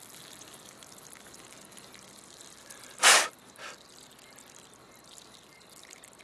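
Water dribbling out of a freshly punched hole in a pressurized half-inch poly drip-irrigation mainline. The water is left running so that dirt is flushed from the hole before a barb valve goes in. A short, loud rush of noise comes about three seconds in, with a fainter one half a second later.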